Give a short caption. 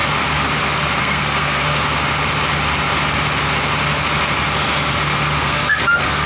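Motorized pump boat engine running steadily under way, with water rushing along the hull.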